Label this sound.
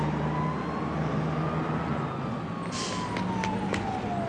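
traffic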